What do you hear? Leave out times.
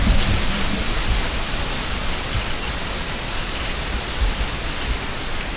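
Steady rushing hiss of wind on the microphone, with a low rumble underneath and a rustle of dry woodland through it.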